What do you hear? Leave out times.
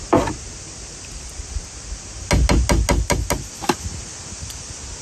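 Metal ladle knocking against the rim of a large aluminium pot of cooked plums: one softer clunk.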